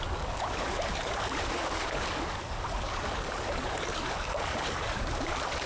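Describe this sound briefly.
Water lapping in small, irregular splashes against a shore or hull, with a steady low wind rumble underneath.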